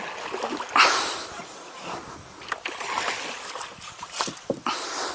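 A splash of water about half a second in, then a few short knocks and taps from the wooden dugout canoe.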